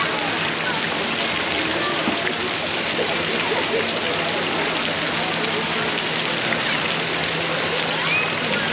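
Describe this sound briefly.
Steady splashing and running water from a splash ride's pool and water jets, with many distant voices of riders and onlookers calling out.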